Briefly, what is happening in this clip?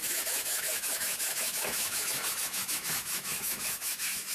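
Hands rubbing quickly back and forth over watercolour paper, lifting off dried masking fluid.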